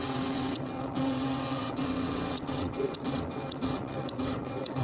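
Elliott 803 computer's drum plotter drawing: the pen carriage and paper drum stepping with a steady mechanical buzz, broken by many brief pauses that come more often in the second half.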